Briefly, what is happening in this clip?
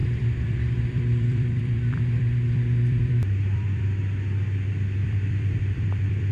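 Turboprop airliner's engines and propellers heard from inside the cabin during takeoff and climb-out.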